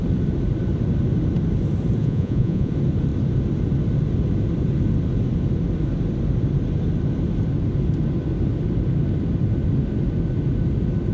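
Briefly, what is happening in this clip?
Cabin noise inside a Boeing 737-700 on final approach: a steady low rumble of the jet engines and airflow, with a faint steady whine above it.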